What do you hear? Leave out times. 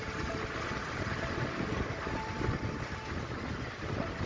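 Vehicle driving slowly on a road, with steady road and engine rumble and wind buffeting the microphone; faint voices come through now and then.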